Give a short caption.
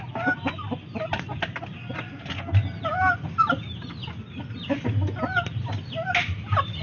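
Domestic chickens clucking in short calls throughout.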